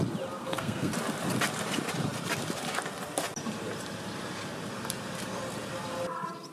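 A 7.5-inch gauge ride-on miniature train running along the track: a steady mechanical running noise with scattered sharp clicks, which drops off abruptly near the end.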